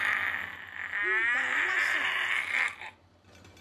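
An excited, cheering shout that lasts about three seconds and then cuts off.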